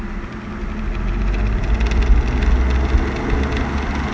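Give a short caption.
Daracraft 10-inch box fan running.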